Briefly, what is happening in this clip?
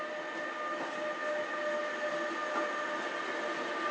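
Freight train hauled by a Crossrail Bombardier TRAXX electric locomotive approaching and passing, growing steadily louder. A steady whine with several pitches goes with the locomotive.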